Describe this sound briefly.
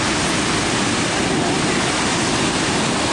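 Victoria Falls, the Zambezi pouring over the cliff into its gorge: a continuous, even rush of falling water.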